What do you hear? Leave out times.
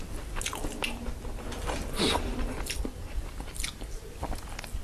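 Close-up chewing and biting of pork and rice.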